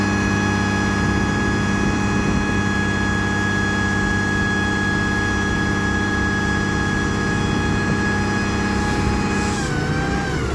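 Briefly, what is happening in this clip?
Diesel engine of a VDL SB200 single-decker bus revved up and held at high revs.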